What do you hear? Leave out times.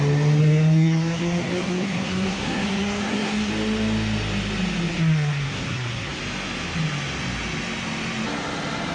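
Opel Corsa C GSi's 1.8-litre four-cylinder engine doing a full-load dyno pull, its tyres driving the chassis dynamometer rollers.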